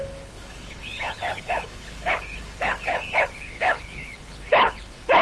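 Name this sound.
dog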